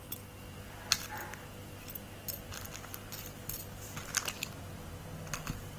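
Light, scattered clicks of plastic press-on fake nails knocking together as a hand takes them out of their packet and spreads them out, over near silence; the sharpest click comes about a second in.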